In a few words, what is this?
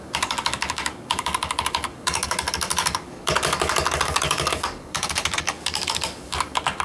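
mechanical keyboard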